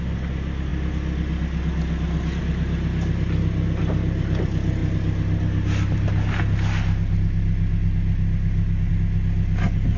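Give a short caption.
A 1997 Toyota Tacoma's 2.4-litre four-cylinder engine idling steadily, with a few faint clicks.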